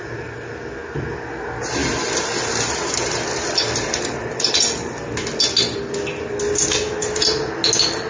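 Cooking oil poured from a bottle over a metal spoon into a metal pot. A liquid pouring and splashing sound starts about one and a half seconds in, with scattered crackles.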